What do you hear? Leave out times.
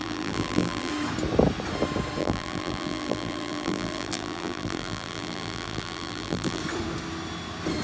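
Ford 6.7 diesel running with its PTO-driven hydraulic pump engaged: a steady hum and whine that steps in pitch several times as the hydraulic functions (outriggers, Maintainer crane) are worked. Scattered clicks and clunks of control levers and metal run through it.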